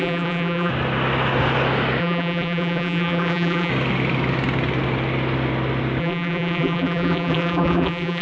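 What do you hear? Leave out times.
An auto-rickshaw's engine running steadily as it drives along the road, heard from inside the open cabin with road and wind noise.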